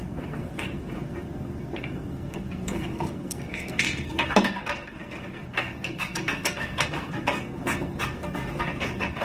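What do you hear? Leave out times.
Small metallic clicks, taps and rattles of coaxial cable connectors being handled and screwed onto the threaded connectors of a dish antenna feed.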